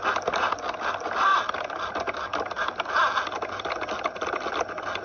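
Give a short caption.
Cricut Joy cutting machine running a cut: its motors whir in short stops and starts as the mat is fed back and forth and the blade carriage moves across, cutting a design into the sheet. The whirring comes with a steady stream of small clicks.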